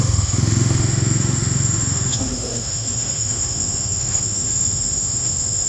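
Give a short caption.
Steady high-pitched drone of forest insects.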